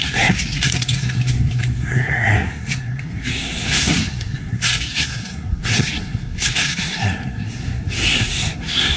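Footsteps crunching through dry fallen leaves at a walking pace, about one or two steps a second.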